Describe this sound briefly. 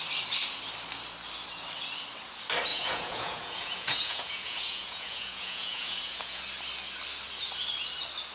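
Small birds chirping and calling continuously in the surrounding trees, with a few brief sharp sounds scattered through.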